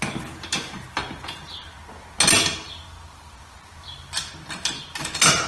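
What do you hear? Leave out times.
Steel wheelbarrow legs and arms knocking and clanking as they are handled and pressed over the bolts: about five sharp knocks spread through, with lighter clicks between.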